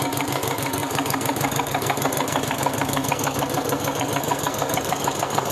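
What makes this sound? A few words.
diesel engine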